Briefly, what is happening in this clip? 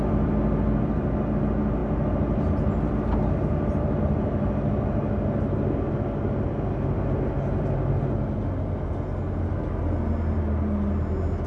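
BCI Proma minibus driving, its engine hum and road noise heard from inside the passenger cabin.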